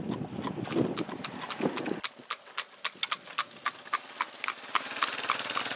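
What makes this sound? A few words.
horse hooves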